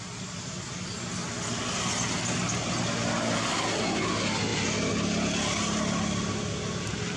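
A motor vehicle passing by, its engine hum and road noise swelling to a peak around the middle and easing off again.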